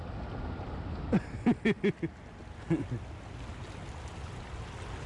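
Wind rumbling on the microphone as a steady low noise, with a few short voiced sounds from a man, words or grunts, about one and a half to three seconds in.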